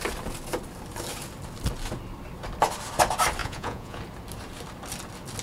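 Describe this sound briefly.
Foil wrappers of 2021 Panini Phoenix football card packs being torn open and crinkled by hand. The sound is faint and comes in repeated short bursts of tearing and rustling, with a few sharp ticks.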